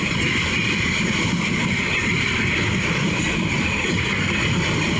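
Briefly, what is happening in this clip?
Double-stack container cars of a freight train rolling past: a steady, loud rumble and rattle of steel wheels on the rails, with occasional clicks.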